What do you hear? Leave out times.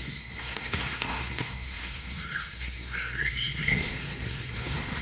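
Forest ambience.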